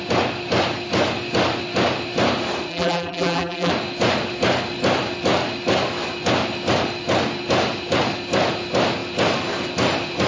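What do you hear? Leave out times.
Euromac CNC turret punch press.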